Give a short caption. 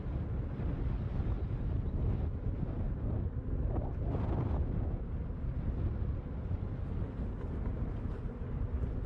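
Steady wind noise on the microphone of an electric unicycle riding a dirt track at about 20–27 km/h, with a low rumble from rolling over the ground.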